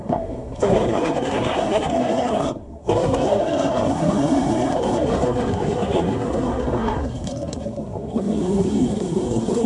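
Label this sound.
hose water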